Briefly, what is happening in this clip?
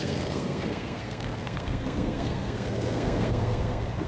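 Heavy rain pouring and splashing on a flooded road, loud and steady, with gusts of wind rumbling low and swelling and easing; cars pass through the water.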